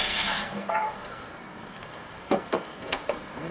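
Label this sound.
hiss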